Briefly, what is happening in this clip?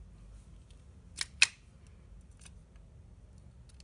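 Handling noises of a plastic hair-clipper housing and small hand tools.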